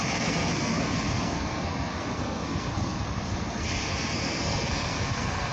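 Steady wind buffeting on a phone microphone and sea surf, over the low rumble of a distant freight train rolling by.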